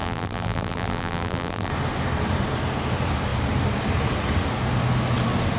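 Small birds chirping: a few short, high falling calls and, about two seconds in, a quick run of about nine notes. Under them runs a steady low background rumble.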